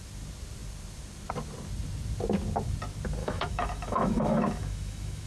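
A run of irregular knocks and taps, sparse at first and then bunched into a quick cluster, with a short ringing tail on the strongest ones.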